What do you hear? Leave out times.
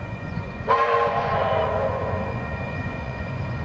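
Steam locomotive Ka 942 and its train.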